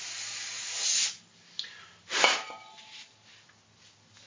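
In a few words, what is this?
spray can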